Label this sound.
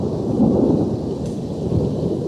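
thunder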